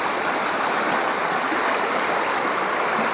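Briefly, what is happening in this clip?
Shallow creek water rippling and rushing steadily over gravel and sand.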